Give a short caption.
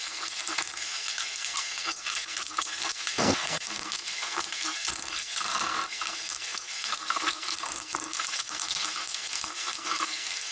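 Small hand ratchet clicking rapidly as bolts are backed out of a Bosch P7100 inline injection pump's housing.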